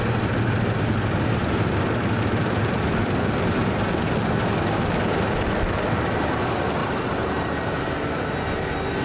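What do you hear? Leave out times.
Claas Lexion 780 combine harvester running while harvesting standing wheat: a steady heavy engine and machinery drone.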